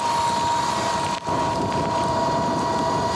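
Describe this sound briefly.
Sur-Ron electric dirt bike under way.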